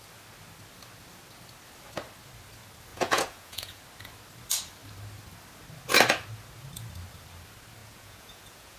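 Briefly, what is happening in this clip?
Scattered short clicks and taps from small model-truck parts being handled and pried apart by hand, about a dozen of them at uneven intervals.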